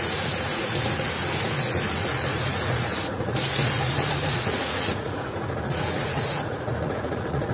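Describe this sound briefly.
Compressed-air paint spray gun hissing in long bursts as red paint is sprayed on.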